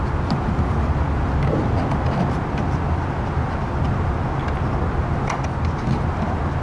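A few light clicks and rubs as a hand pulls the rubber weatherstrip away from the Honda S2000's plastic cowl panel, over a steady background hiss. The sharpest click comes near the end.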